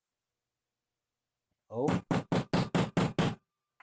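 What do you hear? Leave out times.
A few faint clicks and taps of small steel stamps and the silver bar being handled.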